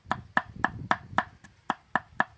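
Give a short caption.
Cleaver chopping garlic on a thick wooden chopping block.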